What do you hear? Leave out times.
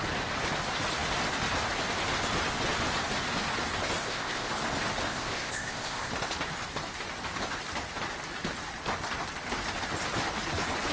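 Heavy hailstorm: a loud, dense rush of hailstones pelting the yard and a swimming pool, with many sharp clacks of single stones striking hard surfaces.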